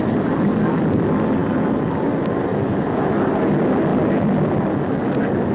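Jet noise from an English Electric Canberra trainer's two Rolls-Royce Avon turbojets as it flies overhead in a display, a steady, muffled rushing sound.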